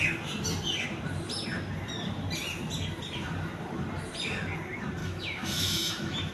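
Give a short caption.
Small birds chirping.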